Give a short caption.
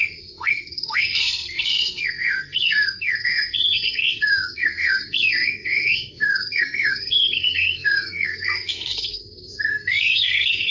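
Birds chirping and twittering in quick varied calls over a steady, rapid high-pitched pulsing trill like an insect's, with a low rumble underneath.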